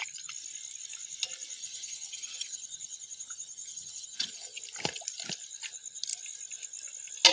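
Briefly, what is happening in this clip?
Chicken gravy simmering in a pot over a wood fire, with scattered bubbling pops and small crackles, over a steady high chirring of crickets.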